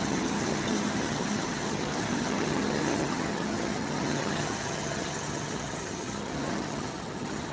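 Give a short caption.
Traub-type automatic lathe running steadily while cutting metal pipe into rings, a continuous machine hum with coolant splashing over the tooling.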